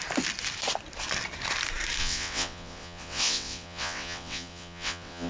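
Flossy clay mixed with tiny foam beads being torn apart and squeezed by hand: faint, irregular crackling and soft tearing.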